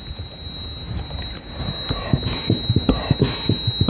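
Airway suction machine running with a steady high whine while a catheter clears secretions from a tracheostomy. From about two seconds in there are irregular clicks and rattles. Suctioning keeps the airways clean to avoid pneumonia.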